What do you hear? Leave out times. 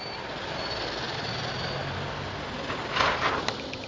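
Light-rail tram running along its rails amid steady city traffic noise.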